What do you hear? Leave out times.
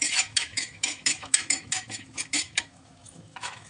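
A steel spoon scraping and clicking rapidly on an iron tawa, stirring sliced almonds and other dry fruits as they roast.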